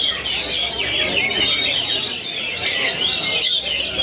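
Several oriental magpie-robins singing at once: a dense, unbroken tangle of quick, varied chirps and whistles.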